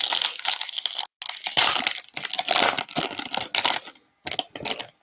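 Foil trading-card pack wrapper being torn open and crinkled: a string of irregular crackles and rips that stops near the end.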